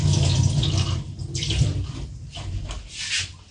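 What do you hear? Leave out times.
Water running from a kitchen tap and splashing into the sink.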